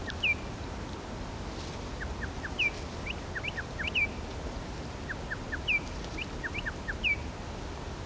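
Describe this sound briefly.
A wild animal calling at dusk: a couple of quick clicks.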